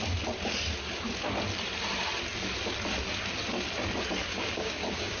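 A wooden spatula stirs and scrapes chopped onion, green chili and tomato in a nonstick frying pan, with irregular taps and scrapes over a faint sizzle of butter. A low rumble runs underneath.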